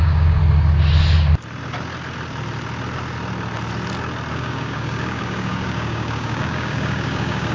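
Diesel engine of a lifted 80-Series Land Cruiser running at low revs as the truck crawls down a rocky slope. A louder, deeper rumble cuts off abruptly about one and a half seconds in, leaving a quieter, steady engine hum that slowly grows louder.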